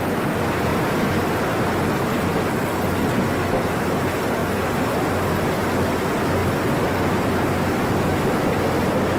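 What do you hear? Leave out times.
Kubota DC-105X combine harvester with a corn header running as it harvests corn: a steady engine drone under the dense rushing clatter of the header and threshing machinery taking in stalks.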